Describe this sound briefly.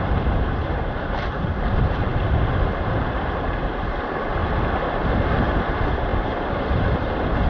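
Wind buffeting the microphone in an uneven low rumble over a steady wash of sea water.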